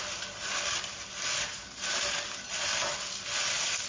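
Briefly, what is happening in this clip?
Kitchen food-preparation sounds.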